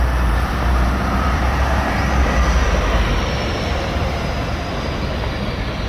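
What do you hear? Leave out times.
City road traffic.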